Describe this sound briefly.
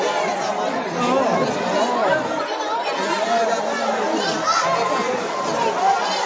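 Dense street crowd chattering, many voices talking over one another.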